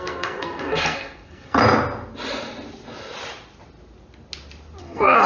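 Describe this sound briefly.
A man grunting and groaning with effort while wrenching a walnut dowel back and forth to break it free of a drill adapter.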